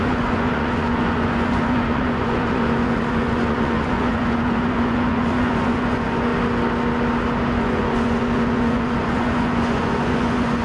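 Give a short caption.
A deck hose on a fishing vessel blasting a strong jet of water that hisses and splashes across the steel deck. Under it runs a steady machinery drone with a low hum.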